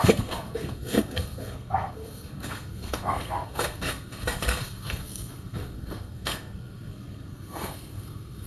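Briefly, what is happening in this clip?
Sewer inspection camera cable being pushed down a floor drain: a steady low hum with irregular clicks and knocks, and a few short pitched sounds scattered through.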